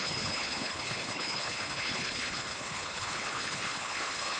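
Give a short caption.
Helicopter cabin noise: a steady engine and rotor drone with a thin high whine on top.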